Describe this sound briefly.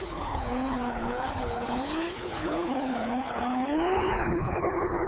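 Turbocharged VR6 engine of an Audi RS5 idling steadily.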